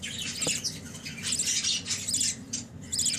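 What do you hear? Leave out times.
Budgerigars chirping and chattering, a constant run of short, overlapping high chirps.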